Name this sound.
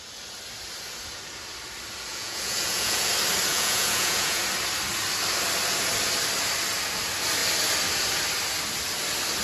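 steam locomotive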